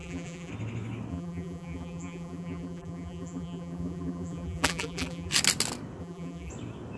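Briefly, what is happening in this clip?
Birds chirping in the background.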